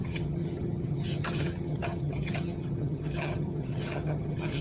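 Scattered light clicks and scratchy rustles of small objects being handled on a tabletop, over a steady low hum.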